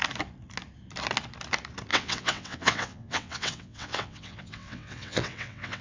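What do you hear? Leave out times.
Plastic candy packet crinkling and crackling as it is squeezed and opened by hand.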